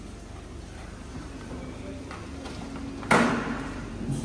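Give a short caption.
Haval H9's engine idling with a steady low hum.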